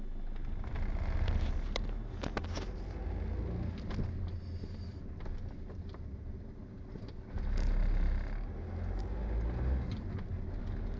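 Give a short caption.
Engine and road noise of a moving vehicle heard from inside its cab.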